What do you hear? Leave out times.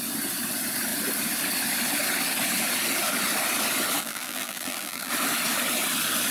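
Rushing water of a waterfall running over rock into a pool, a steady noise.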